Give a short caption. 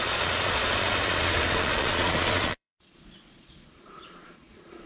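Steady high-pitched chirring of summer insects, with a low rumble building underneath.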